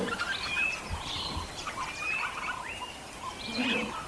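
Wild birds chirping and calling: a scatter of short chirps and whistled notes, some sliding up or down in pitch.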